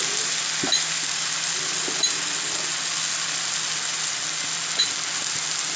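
Mashed boiled potato sizzling in hot oil in a frying pan over an onion-and-tomato base: a steady frying hiss with a few short sharp ticks.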